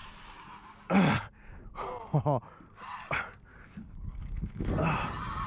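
A man's short wordless vocal sounds, like gasps and grunts, about a second, two and a half and three and a half seconds in, then a breathy stretch near the end, over a low steady rumble.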